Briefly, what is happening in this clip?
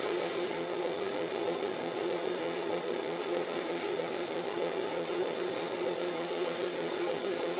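On30 model steam locomotive running along the track with a train of small cars, its electric motor whirring steadily with a few held tones over the rolling of the wheels.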